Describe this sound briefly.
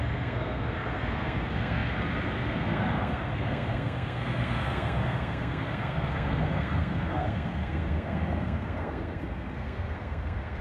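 Boeing 737-800's CFM56-7B turbofan engines at takeoff thrust during the takeoff roll.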